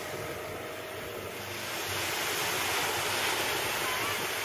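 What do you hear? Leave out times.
Steady wind rushing over the microphone with waves washing, and the faint drone of the speedboat's motor underneath as it tows the banana boat.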